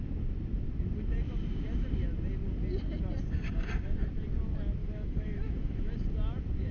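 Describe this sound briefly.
Wind rushing over an action camera's microphone in paragliding flight: a loud, steady low rumble with occasional short crackles.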